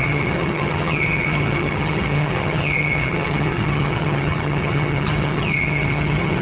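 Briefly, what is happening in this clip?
Newborn macaque calling.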